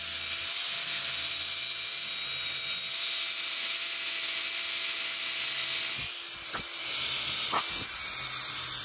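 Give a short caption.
Handheld drill spinning a cotton buffing wheel against a tail light lens, a steady motor whine with the rub of the wheel on the lens.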